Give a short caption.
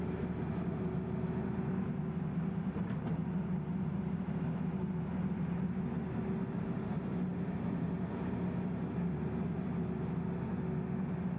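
Tata Hitachi crawler excavator's diesel engine running steadily under working load as the boom and bucket dig soil, a constant low hum with a steady higher tone over it.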